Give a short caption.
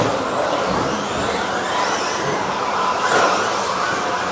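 Several 13.5-turn brushless electric RC stadium trucks racing on carpet: overlapping high motor whines rising and falling as they speed up and slow down, with a few short knocks from landings or hits.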